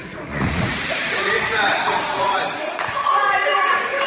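Children shouting and cheering in an echoing gym hall, with a few thuds of running feet on the wooden floor.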